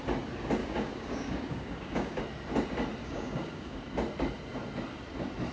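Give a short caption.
A 15-car JR East electric commuter train pulling out of the station.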